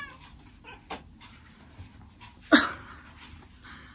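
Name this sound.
cat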